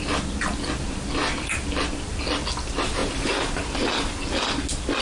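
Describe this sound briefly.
Close-miked chewing of food, heard as an irregular run of small wet clicks and crunches.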